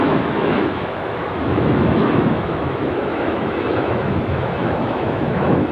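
Bombardier CRJ900's two rear-mounted GE CF34 turbofans at climb thrust just after takeoff: a steady jet rumble and rush that swells and eases every couple of seconds.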